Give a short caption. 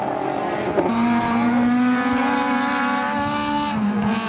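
Ford Escort race car's inline four-cylinder Pinto engine with a Cosworth head and 48 mm Dellorto carbs, run hard on track: the engine note climbs through the revs and falls back at gear changes and lifts. It comes in several spliced clips, with sudden jumps in sound where one clip cuts to the next.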